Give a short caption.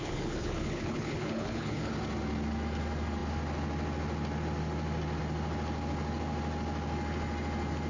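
The cab of a 1991 Ford L9000 diesel plow truck while plowing snow: steady engine and road noise.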